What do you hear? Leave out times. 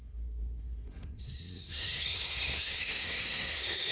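Cordless drill boring a hole at the edge of a plywood insert plate.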